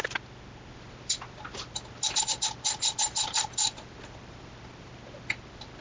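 Ratchet wrench clicking as it runs down the cap nuts on a connecting rod: a few single clicks, then a quick run of about a dozen metallic clicks, roughly seven a second, a little over two seconds in.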